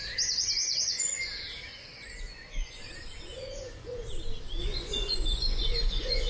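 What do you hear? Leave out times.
Songbirds singing, with many high, fast, repeated trills and chirps.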